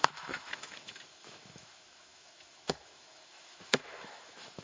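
An axe chopping maple firewood: four sharp wooden strikes, the first the loudest and followed by a brief clatter of small knocks.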